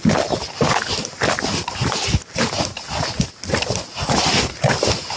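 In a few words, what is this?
footsteps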